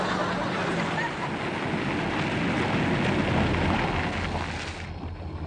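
Car pulling over: steady tyre and road noise with the engine running underneath, the tyre noise dropping away about five seconds in.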